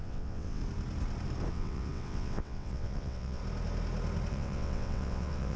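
Engine of a Fairmont rail motor car (track speeder) running steadily, with one sharp click about two seconds in.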